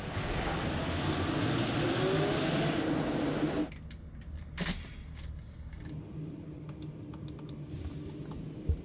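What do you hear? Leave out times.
Tractor assembly-line factory ambience: a steady low machinery hum with scattered clicks and clanks.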